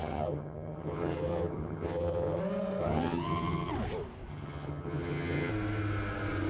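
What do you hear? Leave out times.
FPV drone's motors and propellers whining.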